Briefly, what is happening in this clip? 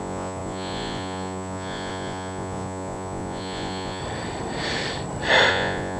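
Young dog sniffing at bare soil with its nose to the ground.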